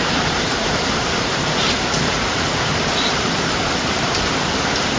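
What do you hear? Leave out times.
Heavy rain falling steadily, a dense even hiss with a few louder drops ticking now and then.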